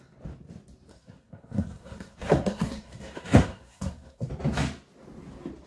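Cardboard box flaps being pulled open and handled, a series of separate scrapes and rubs of cardboard on cardboard, the loudest a little past the middle.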